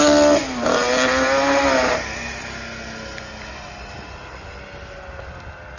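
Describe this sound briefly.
Homemade twin-cylinder two-stroke motorcycle engine, converted from a single-cylinder Suzuki Sport ('xì bo') engine, running under power. Its pitch and loudness rise to a peak.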